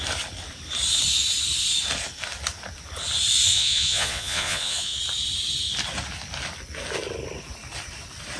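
Air hissing out of the valve of an inflatable sleeping pad as it is squeezed to deflate it, in repeated bursts about a second long with short pauses between pushes. A brief lower sound comes about three quarters of the way through.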